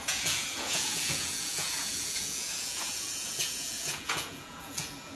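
Automatic round-table high-frequency blister welding and cutting machine running: a steady hiss of air under a series of sharp mechanical clacks, about one every second or so, as the pneumatic press head cycles and the table indexes.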